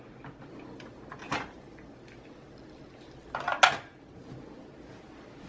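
Light hardware clicks and clinks as the old processor is taken out of its LGA775 CPU socket and set down on the power supply casing: one sharp click about a second in, and a louder cluster of clinks about three and a half seconds in.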